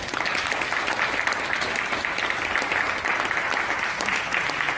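Audience applauding, a dense clatter of many hands clapping that starts suddenly and keeps up steadily.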